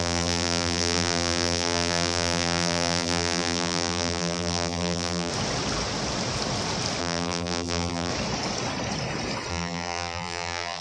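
Stream water rushing steadily over rocks, growing a little quieter and thinner in its deeper part about nine and a half seconds in.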